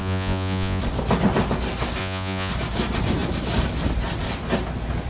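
Paint being scrubbed onto a stretched canvas in quick, repeated rubbing strokes, stopping about a second before the end.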